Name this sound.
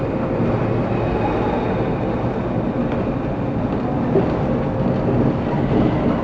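vehicle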